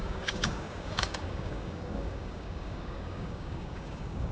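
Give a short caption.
City street traffic heard while cycling, under a steady low rumble of wind on the microphone.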